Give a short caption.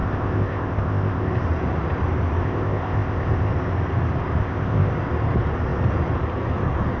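Steady engine and tyre rumble heard from inside a vehicle's cabin, driving slowly over a snow-covered dirt road.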